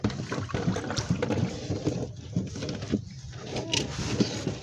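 Handling noise: irregular rustling, clicks and knocks from a plastic tub and mesh net being handled close to the microphone.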